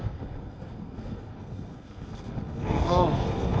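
Wind buffeting the camera microphone on an exposed snowy ridge, a steady low rumble that grows stronger in the second half.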